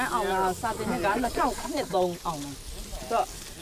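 Conversation in Burmese, voices of a woman and men going on without a break, over a steady hiss of food sizzling on a charcoal hotpot grill.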